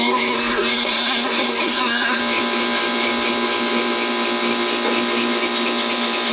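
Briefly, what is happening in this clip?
Mini Tesla coil kit running with a quiet, steady electrical hum and a faint crackle as a screwdriver is held at the bolt on top of its coil.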